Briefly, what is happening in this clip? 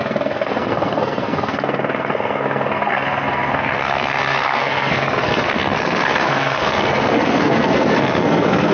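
Airbus Helicopters H125 (AS350B1 Écureuil), powered by a Turbomeca Arriel 1D turboshaft, coming in to land.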